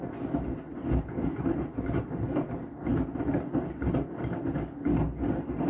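Whirlpool FreshCare+ front-loading washing machine drum tumbling a wet load of laundry. Clothes and water slosh and rustle, with a heavy thud about every two seconds as the load drops. The drum stops near the end, leaving a faint hum.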